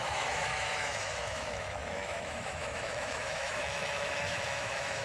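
MN99S 1:12 scale RC crawler's electric motor and gearbox whirring steadily as it drives over dirt, a high whine that wavers a little in pitch with the throttle.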